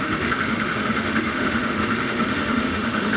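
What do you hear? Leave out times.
Sieg X2.7L benchtop milling machine running.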